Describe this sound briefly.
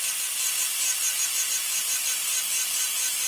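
Handheld angle grinder running with its blade held against the flat lathe way surface, grinding off high spots marked with dye as a power-tool stand-in for hand scraping: a steady motor whine over a grinding hiss.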